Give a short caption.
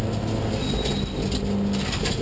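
Subaru WRX STI rally car's turbocharged flat-four engine, heard loudly from inside the cabin along with gravel and tyre noise, running at speed on a dirt road.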